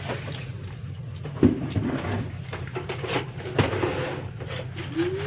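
Irregular knocks, clatters and wet slaps of harvested milkfish and shrimp being hand-sorted into plastic crates on a wet floor, over a steady low hum. The sharpest knock comes about one and a half seconds in.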